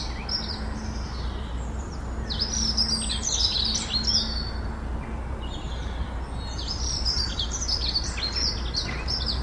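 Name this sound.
bird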